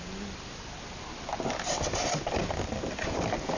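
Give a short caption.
Clear plastic blister packaging crinkling and clicking as it is handled and turned over.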